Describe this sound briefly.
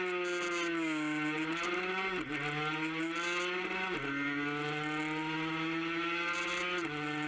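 Suzuki RG150 two-stroke single-cylinder race bike engine heard onboard.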